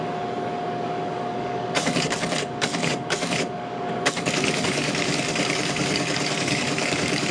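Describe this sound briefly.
Teletype ASR 33 printing: a steady, dense clatter of its type mechanism over the hum of its running motor.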